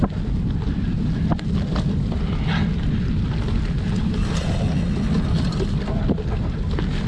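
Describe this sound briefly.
Wind buffeting the microphone of a cyclocross bike rider's camera at race speed: a steady low rumble with frequent clicks and rattles from the bike on rough ground.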